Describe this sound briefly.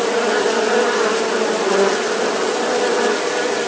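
Honeybees buzzing.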